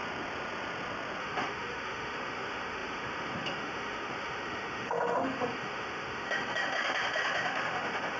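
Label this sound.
stirring pot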